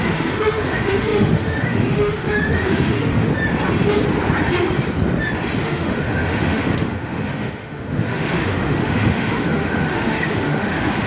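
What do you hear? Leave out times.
Coal train hopper cars rolling past close by, their steel wheels clicking over the rail joints in a steady, even rhythm.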